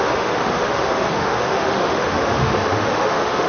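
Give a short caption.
Steady rush of a waterfall and river running over rocks.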